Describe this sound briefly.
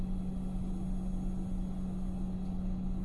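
Indesit front-loading washing machine's drum spinning at a steady speed in the spin after the first rinse, with a steady motor hum over the rumble of the drum.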